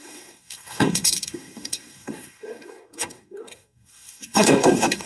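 Screwdriver clinking and scraping against a Volkswagen Golf 2 brake caliper while the rubber guide-pin boots are pried out. Scattered sharp metal clicks, with a louder burst of clatter near the end.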